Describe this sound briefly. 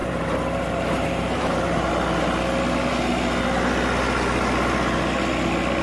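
Massey Ferguson 185 tractor's four-cylinder diesel engine running steadily under load while it drives a rotavator churning dry soil.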